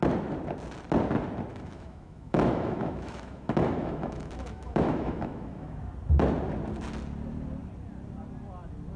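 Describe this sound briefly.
Firecrackers set off one at a time.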